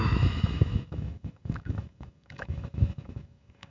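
Low, uneven rumbling buffeting on the microphone, heavy for about the first second, then coming and going in short bursts, with a brief high whine at the very start.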